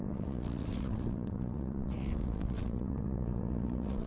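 An engine running steadily, a low hum of several even tones, with a few short hissing splashes or gusts over it.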